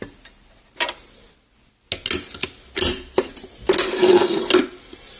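Sharp clicks and light knocks of an enclosure being handled and covered. There are a few at first, then after a short silence a quicker run of about eight, the loudest about two and a half and three and a half seconds in.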